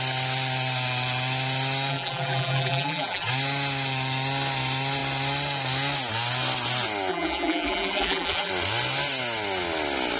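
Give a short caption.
Stihl two-stroke chainsaw cutting through a felled mahogany log at full throttle. The engine note dips and climbs back several times.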